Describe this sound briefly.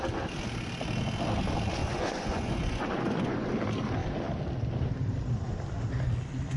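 Mountain bike riding a dirt single track: a steady wind rush on the microphone, with the bike's rattles and scattered knocks over the rough ground.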